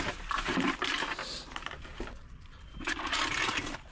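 Plastic bags and junk being shifted and rummaged through by hand: rustling and light clattering, with a louder knock about a second in.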